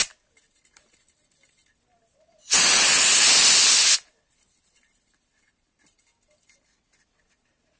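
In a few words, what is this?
air duster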